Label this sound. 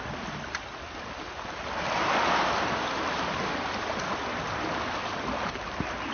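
waves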